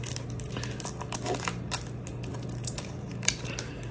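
Foil booster pack wrapper crinkling and crackling in the fingers, in many irregular small crackles, as its tightly glued top seal is picked at and pried open.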